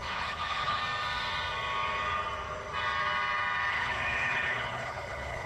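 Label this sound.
model train horn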